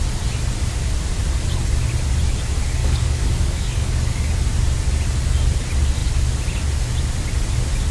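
Ducklings peeping faintly in short, scattered chirps, over a steady low rumble and hiss.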